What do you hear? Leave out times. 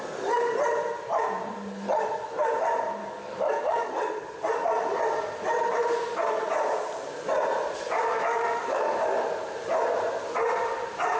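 Dogs in shelter kennels barking over and over, the barks overlapping one another without a break, in a tiled kennel room with metal cage doors.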